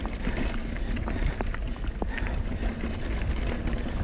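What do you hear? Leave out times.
Wind rushing over the microphone as a mountain bike rolls fast down a rocky dirt trail, with scattered sharp knocks and rattles as the tyres hit loose stones.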